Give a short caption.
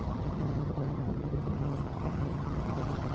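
Strong wind buffeting the microphone over surf washing against the jetty rocks.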